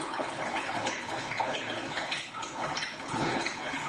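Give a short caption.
Puppies lapping liquid from a shallow plastic tray: a steady wet slurping with many small tongue clicks and taps.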